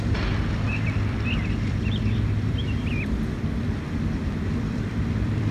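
A run of short, high peeps from Canada goose goslings between about a half and three and a half seconds in, over a steady low hum and wind noise on the microphone.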